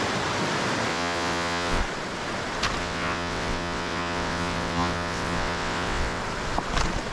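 Steady rush of fast river water in a run, with wind buffeting the microphone from about one and a half seconds in.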